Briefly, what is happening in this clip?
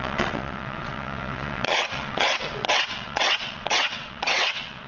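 The sole of a new track spike.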